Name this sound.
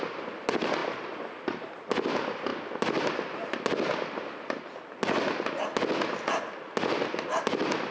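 fireworks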